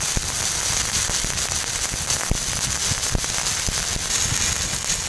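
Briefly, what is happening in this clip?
Electric arc welding a fillet joint on steel.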